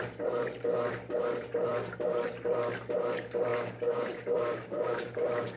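Brastemp top-loading washing machine in its wash cycle: the agitator swishing back and forth, churning the clothes and soapy water in an even rhythm of about three strokes a second, over a steady motor hum.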